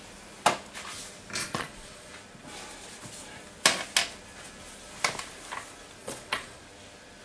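Small hard objects clicking and knocking as they are moved about by hand on a cluttered table, about ten sharp knocks spaced irregularly.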